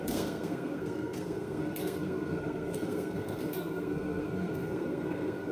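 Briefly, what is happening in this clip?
Clicks from a cordless drill and small hardware being handled.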